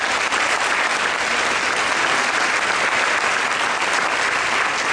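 An audience applauding, a dense steady clapping that runs on without a break.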